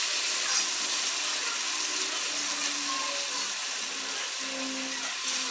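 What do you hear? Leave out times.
Pork chop pieces sizzling and bubbling in oil and soy-based marinade in a wok, a steady hiss that slowly grows fainter.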